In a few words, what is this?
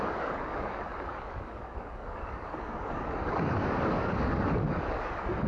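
waves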